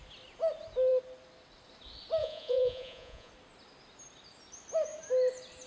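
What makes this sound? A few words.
cuckoo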